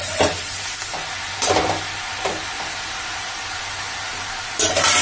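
Chopped cabbage and potatoes sizzling in oil in a metal kadhai while a spatula stirs and scrapes the pan in a few short strokes, with a louder burst of metal scraping and clatter near the end.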